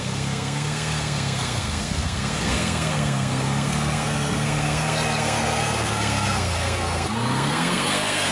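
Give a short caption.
A four-wheeler ATV engine revving up and down as the quad churns through deep water in a flooded bog.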